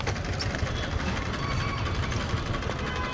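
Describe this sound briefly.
Street traffic noise: a steady low engine rumble with a few light clicks.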